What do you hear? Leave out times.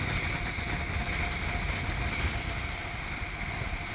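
Motorboat under way.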